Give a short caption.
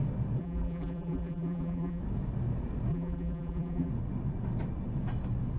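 Passenger-coach wheels of the 11071 Kamayani Express running over rail joints and points as the train pulls out of the station.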